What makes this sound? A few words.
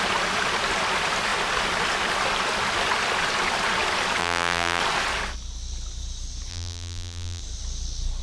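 creek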